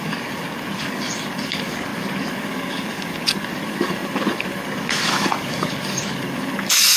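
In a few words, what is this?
spray can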